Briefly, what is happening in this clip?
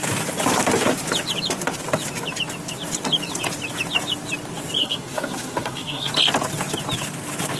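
Young chicks peeping, many short high peeps one after another, with a few sharp knocks.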